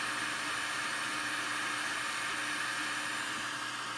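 Anycubic i3 Mega 3D printer running: the steady whir of its cooling fans, with a faint motor tone that breaks off and resumes.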